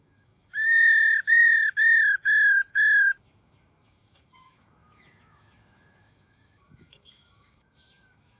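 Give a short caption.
Black-throated laughingthrush calling.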